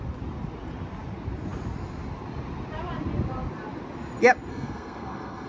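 City street ambience: a steady hum of traffic and street noise with faint voices of passers-by. A little past the middle comes one very brief, sharp, pitched sound, the loudest moment.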